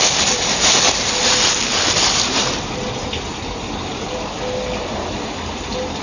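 Bubble wrap rustling and crinkling as a part is drawn out of it, stopping about two and a half seconds in.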